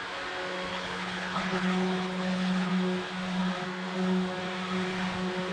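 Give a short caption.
Handheld electric sander running steadily, a constant motor hum with a hissing whir over it.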